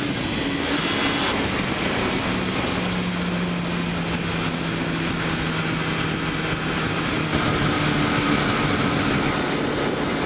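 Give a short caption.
Kawasaki Ninja sportbike engine running at road speed under heavy wind rush.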